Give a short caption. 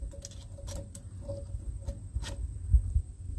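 Scattered metallic clicks and light scraping from a hand-cranked, bar-mounted chainsaw chain sharpener as it is worked and adjusted on a pole saw's chain, over a low rumble.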